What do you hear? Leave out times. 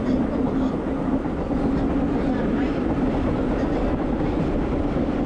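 Vintage BMT AB Standard subway train running along the track.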